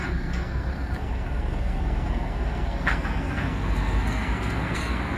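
Passenger van driving past on a paved road, its engine and tyre noise growing louder and then easing as it moves away, over a steady low rumble.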